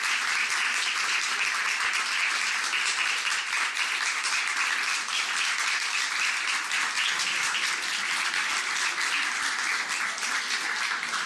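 Audience applause: many people clapping together in a dense, steady crackle that carries on throughout and dies away at the very end.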